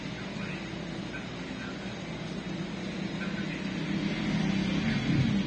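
A low, steady mechanical hum with a few pitched bands, growing louder over the last two seconds.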